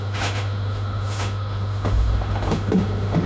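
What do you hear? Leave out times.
Kitchen handling sounds.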